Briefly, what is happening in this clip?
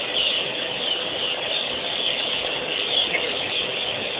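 Steady outdoor ambience.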